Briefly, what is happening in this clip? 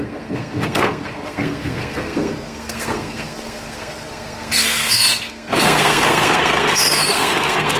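Irregular knocks and clatters of plastic tile moulds being handled on a cement roof-tile machine.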